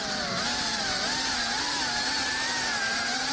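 FPV quadcopter's brushless motors and propellers whining steadily, the pitch wavering up and down with the throttle as the drone manoeuvres.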